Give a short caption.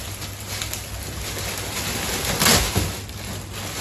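Clear plastic wrapping around a backpack rustling and crinkling as it is handled.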